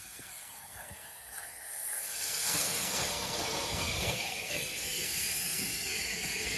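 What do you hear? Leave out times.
Bulleid Battle of Britain class steam locomotive 34072 hissing steam as it moves off with its train.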